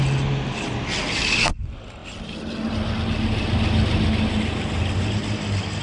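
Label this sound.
engine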